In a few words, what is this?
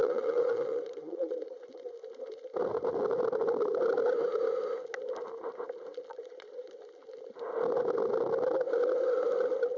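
scuba regulator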